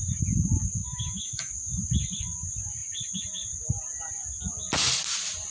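A single air rifle shot about four and a half seconds in, sharp and short with a brief ringing tail; it hits the hanging target, making five hits out of six. Crickets shrill steadily throughout.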